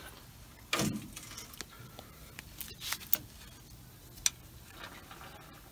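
Hand lever grease gun being worked on a front-suspension grease fitting: a short low sound about half a second in, then a few faint clicks.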